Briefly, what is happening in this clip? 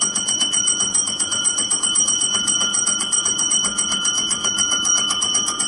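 Railway station's electric warning bell ringing continuously with rapid, even strikes, sounding to announce an approaching train.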